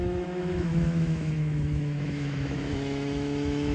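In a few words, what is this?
motorcycle engine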